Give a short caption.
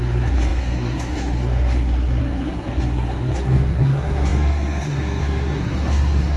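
Class 222 Meridian diesel multiple unit running past slowly, its underfloor diesel engines giving a steady low drone.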